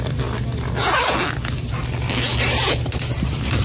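A zipper being pulled in short rasping strokes, the loudest about a second in and a weaker one a little later, followed by a couple of small sharp clicks near the end.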